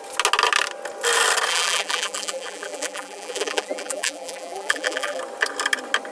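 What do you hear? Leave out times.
Light hand-work sounds of hardwood boards and clamp hardware.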